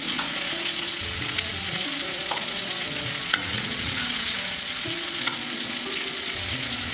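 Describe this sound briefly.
Sliced onion and chopped garlic sizzling in hot oil with cumin seeds in a frying pan, a steady hiss, while a spatula stirs them, scraping and tapping the pan now and then.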